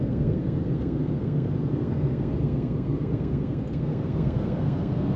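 Four-wheel-drive pickup truck driving slowly on packed snow and ice: a steady low engine and road drone.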